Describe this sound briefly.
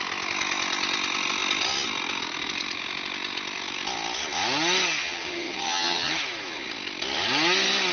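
Stihl MS 461 two-stroke chainsaw with a 24-inch bar cutting into an oak trunk at full throttle, making the high bottom cut (plate cut) of a felling notch.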